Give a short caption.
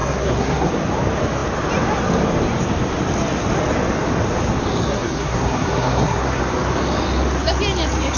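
Wind rumbling on the microphone over steady outdoor noise.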